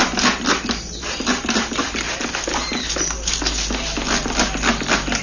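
Trigger spray bottle spritzing cleaning liquid onto a plastic fan grille in quick repeated sprays, several a second, to soften the caked dust.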